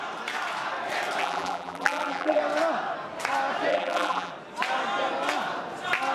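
A platform crowd of railway fans shouting together in unison, a short chanted phrase repeated about three times, as a farewell to the departing last train.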